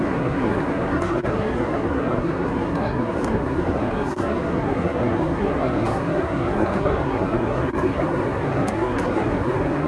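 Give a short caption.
Steady roar of a Boeing 747-8 airliner cabin, with a few sharp clicks and knocks from a business-class tray table being released and pulled out.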